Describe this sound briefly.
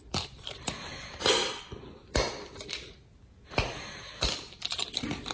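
Silicone bubbles of an original Fat Brain Toys Simpl Dimpl fidget toy being pushed in and out by thumb, each one flipping with a short, sharp, crisp pop.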